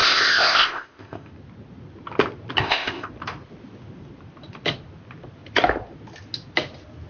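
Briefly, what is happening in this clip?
An electric whisk running briefly in a glass jug of heavy cream.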